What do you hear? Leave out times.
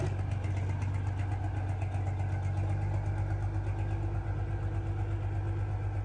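Diesel engine of a big-rig pulling tractor running at low speed as the truck is driven up onto a trailer.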